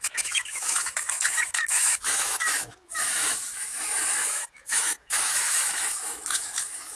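Aerosol spray-paint can hissing as paint is sprayed onto a metal fan guard, in a run of bursts a second or two long with brief breaks between them.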